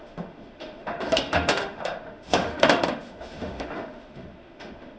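Table football in play: sharp clacks and knocks of the ball against the plastic players and the table, with the rods being jerked and turned. They come in two quick, loud flurries in the first three seconds, then scattered single knocks.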